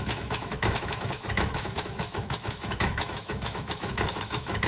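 Typing on a 1936 Royal Model O portable typewriter: a quick, even run of type-bar strikes on the platen, several a second, that stops shortly before the end.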